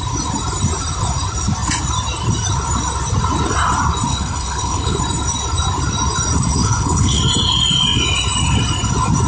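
Road and engine noise inside a moving car's cabin: a steady low rumble, with one sharp click about one and a half seconds in.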